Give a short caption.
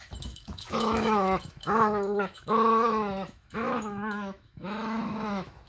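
A dog growling in rough play, five drawn-out wavering growls one after another, amid scuffling of two dogs wrestling.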